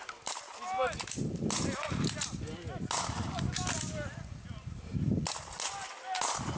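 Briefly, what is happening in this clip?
Rifle fire from several Marines shooting in a live-fire drill: a dozen or so single sharp shots at irregular intervals, some overlapping.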